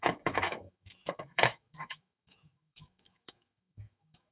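Small chainsaw parts, a steel washer and the clutch drum, clinking and rattling against each other and the bench as they are picked up and handled: a quick cluster of light metallic clicks, then scattered single clinks.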